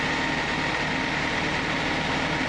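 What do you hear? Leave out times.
Sawmill band saw cutting a teak log, a steady whine and hiss of the blade running through the wood.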